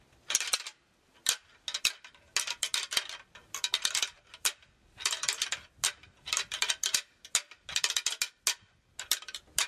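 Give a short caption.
A pair of deer antlers rattled together by hand: irregular bursts of rapid clacking and grinding of tines, mimicking two bucks sparring and clashing heads.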